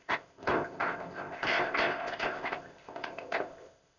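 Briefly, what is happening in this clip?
Metal clattering and ratcheting from a portable band sawmill's mechanism: a few clicks.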